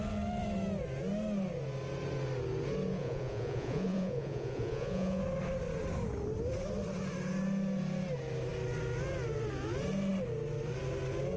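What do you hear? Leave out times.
FPV quadcopter's electric motors and propellers heard from the onboard camera: a buzzing whine that rises and falls in pitch as the throttle changes.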